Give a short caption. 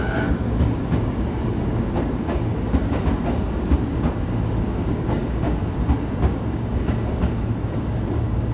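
JR East 209 series electric train moving past.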